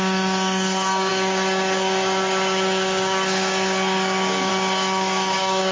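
CNC router spindle running at a steady pitch with a constant whine, mixed with the hiss of the cutter milling timber and the dust extraction running.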